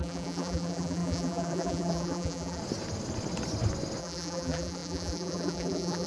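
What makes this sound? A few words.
insects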